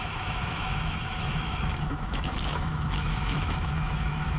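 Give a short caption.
Wind buffeting the microphone of a GoPro on a moving bicycle: a steady low rumble, with a fainter steady hum of several pitches above it.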